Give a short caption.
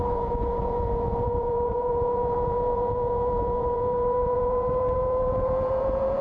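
Lexus LFA's 4.8-litre V10 exhaust, heard at the tailpipes, falling in pitch as the car slows.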